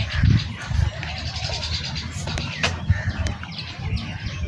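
Small birds chirping in rapid repeated notes, with a single low thump about half a second in and two sharp clicks near the middle.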